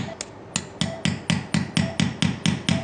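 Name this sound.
osteotome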